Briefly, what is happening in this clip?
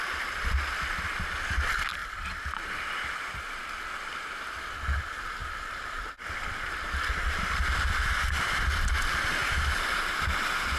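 Whitewater rapids rushing around a kayak.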